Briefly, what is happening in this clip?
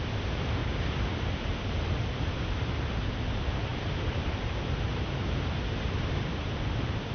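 Waterfall rushing steadily: a constant, even noise of falling water with no change in level.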